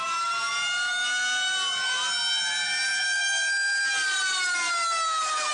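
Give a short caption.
Several sirens wail at once, each rising and falling slowly and out of step with the others.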